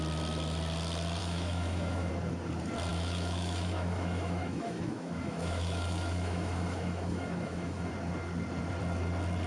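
Farm tractor engine running steadily as it tows a passenger wagon, heard from the wagon behind it; the low hum eases briefly about four and a half seconds in. A rushing hiss rises over it a few times.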